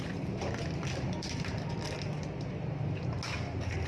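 Plastic wrapping and bubble wrap crinkling and rustling as a shrink-wrapped box is handled and opened, with several sharp crackles, the loudest about three and a half seconds in.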